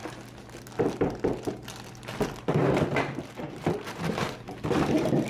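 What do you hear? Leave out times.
Plastic toy parts and packaging being handled: irregular knocks and clatter, with some crinkling.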